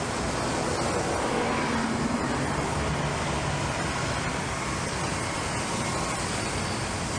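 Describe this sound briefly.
Caterpillar 336E excavator's diesel engine working, mixed with a steady din of street traffic.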